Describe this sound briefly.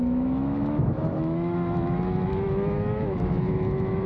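Racing motorcycle engine heard from onboard at speed.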